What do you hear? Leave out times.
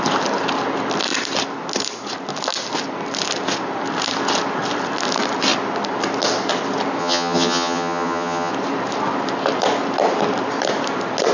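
Fluffy slime made from glue, shaving cream and Tide detergent activator, stretched, folded and pressed by hand. It gives scattered sharp pops and clicks.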